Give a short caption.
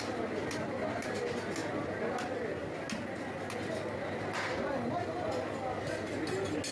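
Many voices chattering in a busy meat market.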